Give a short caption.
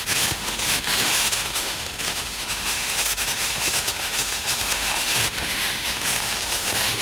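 Parts of a Shimano Calcutta Conquest 400 baitcasting reel being handled during reassembly.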